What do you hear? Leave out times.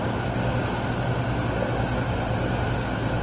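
Motor yacht's engines running steadily under way, a constant low drone with an even rushing noise over it.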